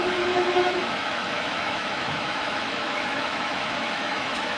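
Grizzly metal lathe running steadily with its spindle turning during a threading pass, the carriage driven on the half nut for a light 50-micron infeed cut on an M20 external thread. A faint brief whine rises out of the steady noise about half a second to a second in.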